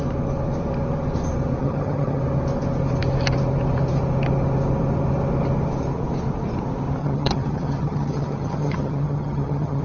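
City bus driving, heard from inside the passenger cabin: a steady engine hum and road noise, with a whine that stops about six seconds in and a few light clicks and rattles.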